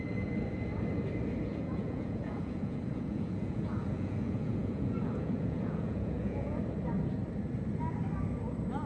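Indian Railways passenger coaches rolling slowly past the platform, a steady low rumble from the wheels and running gear, with people's voices faintly in the background.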